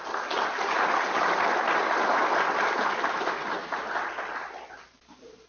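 Audience applauding, beginning just after the start and dying away about four and a half seconds in.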